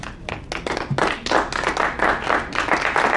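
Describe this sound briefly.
A group of people applauding.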